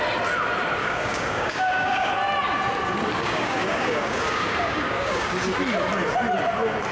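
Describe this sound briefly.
Many high voices shouting and calling over one another at a youth ice hockey game, with a few sharp clacks of sticks and puck on the ice.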